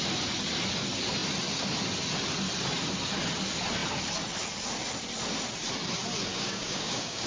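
Touchless car wash spray jets hitting the car's glass roof and windows, heard from inside the cabin as a steady, even hiss of water and foam.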